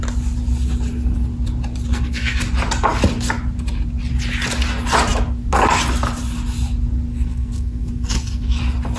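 Pages of a hardcover picture book being opened and turned, several soft paper rustles and swishes, over a faint steady hum.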